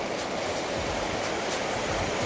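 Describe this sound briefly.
Small waterfall and mountain stream rushing over rocks: a loud, steady rush of water, with occasional low bumps on the microphone.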